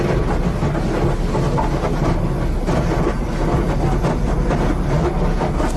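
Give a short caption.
Front-loading washer-dryer running mid-cycle.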